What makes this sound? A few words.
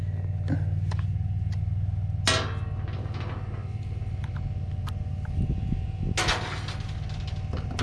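cordless drill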